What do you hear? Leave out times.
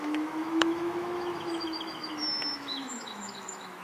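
Cummins diesel engine of a Freightliner M2 garbage truck pulling away.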